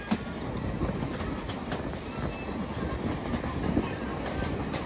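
Steady rumble and clatter of a heritage steam railway train running along the track.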